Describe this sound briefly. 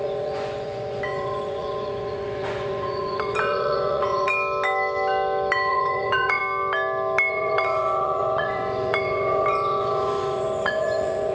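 VENUS-44 wind chime, six long aluminium-alloy tubes 44 mm across, ringing as its striker knocks the swinging tubes.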